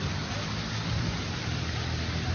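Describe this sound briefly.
City street ambience.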